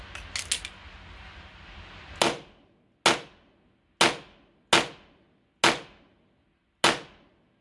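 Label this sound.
revolver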